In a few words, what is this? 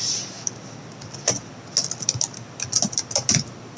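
keyboard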